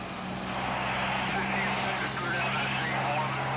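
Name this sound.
fire engine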